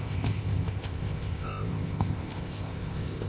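A steady low rumble under faint background chatter, with light clicks and rustles from plastic bags and plastic baskets being handled.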